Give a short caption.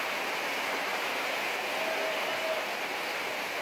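Flash floodwater rushing down a street in torrential rain, a loud, steady rush of water noise.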